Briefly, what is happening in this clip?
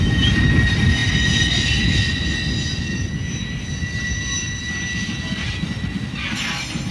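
Canadian National 5700, a K-5-a Hudson steam locomotive, and its train rolling along the track without working steam.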